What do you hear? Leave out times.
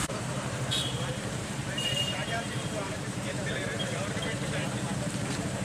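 Motorcycle engines running at low speed with a steady low hum, mixed with crowd voices and street noise.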